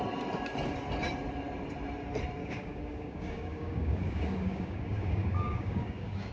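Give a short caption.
Hakodate city tram, an electric streetcar, running on its street rails.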